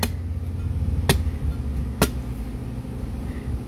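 Machete chopping into a green coconut's husk: three sharp strikes about a second apart.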